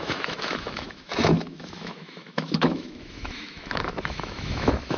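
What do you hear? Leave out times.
Irregular knocks, thumps and rustling of hands and objects handled in and around a plastic portable fridge as it is wiped clean.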